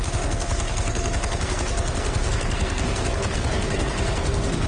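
Deck-mounted machine gun on a boat firing one long, rapid, even burst. The burst starts a moment after a brief drop in sound.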